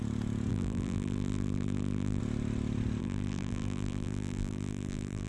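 A small engine running steadily at a constant speed, with no change in pitch.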